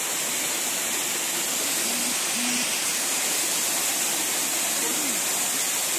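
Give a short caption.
Small waterfall pouring in several strands over stepped rock ledges into a shallow pool: a steady rush of falling and splashing water.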